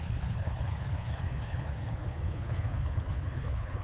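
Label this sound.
jet engine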